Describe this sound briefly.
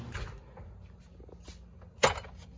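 A sharp plastic click from a Polaroid Spectra System SE instant camera as its film door is handled.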